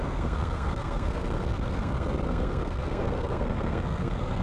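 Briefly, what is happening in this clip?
Yamaha MT-15's single-cylinder engine under full throttle in a drag run.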